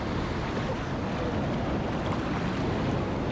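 Shallow surf washing in over sand, a steady rush of water, with wind rumbling on the microphone.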